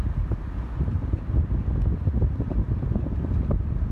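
Wind rushing through an open window of a moving car, buffeting the microphone with a loud, gusting low rumble.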